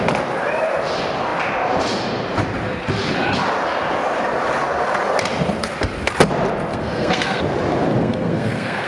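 Skateboard wheels rolling on a concrete floor in a steady rumble, broken by several sharp clacks of the board hitting the ground, the loudest about six seconds in.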